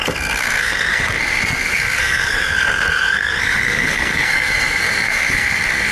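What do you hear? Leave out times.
Radio-controlled saloon car's motor whining.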